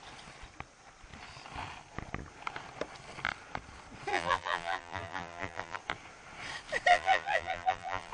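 Kayak paddle splashing and dripping in calm water, with a few light knocks. About halfway in, and again near the end, high-pitched laughter comes in quick repeated 'ha' sounds.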